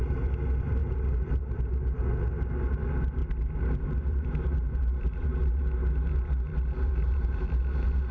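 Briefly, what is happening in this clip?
Wind rushing and buffeting over the microphone of a handlebar-mounted camera on a bicycle descending at speed, a loud steady low rumble, with the hum of tyres rolling on asphalt beneath it.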